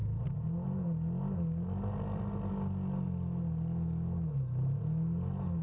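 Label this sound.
ATV engine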